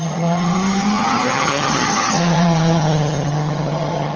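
Car engine accelerating hard. Its pitch climbs for about two seconds, drops sharply, then holds and climbs again.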